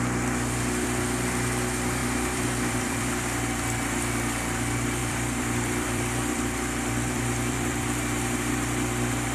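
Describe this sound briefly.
Small outboard motor running at a steady speed, heard from aboard the boat it drives: an even drone with several steady low tones that holds without change.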